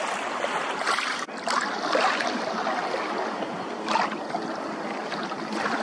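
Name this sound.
water waves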